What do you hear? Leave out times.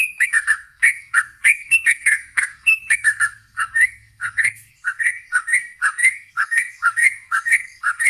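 Yellow-vented bulbul (trucukan) singing in the rapid 'ropel' style.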